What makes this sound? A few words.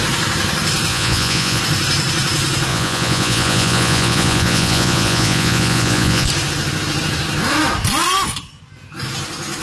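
impact wrench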